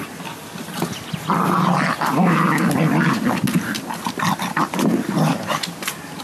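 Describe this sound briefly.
Continental Bulldog puppies growling in play, in short irregular bursts as they wrestle.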